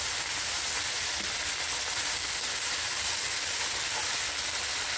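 Chicken strips and whole shrimp frying in hot oil in a pan, with a steady sizzle as they are stirred.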